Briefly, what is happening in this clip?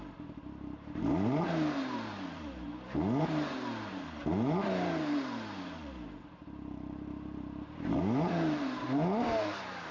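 Porsche Boxster RS60 Spyder's 3.4-litre flat-six through its Porsche Sport Exhaust, just started: it flares, settles into a steady idle.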